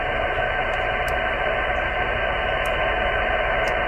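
Xiegu G90 HF transceiver receiving on upper sideband: a steady hiss of band static from its speaker, with no treble above it. The hiss grows slightly louder as the RF gain is turned up.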